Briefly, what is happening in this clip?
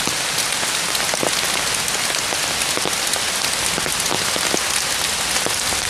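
Steady rain falling, a continuous hiss dotted with many sharp ticks of single drops striking.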